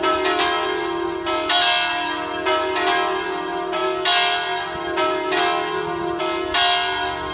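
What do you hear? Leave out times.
Swinging church bells.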